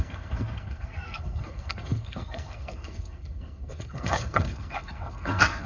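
American Bully dogs in their kennels, making dog noises and moving about, with scattered clicks and knocks; the loudest sounds come in the second half.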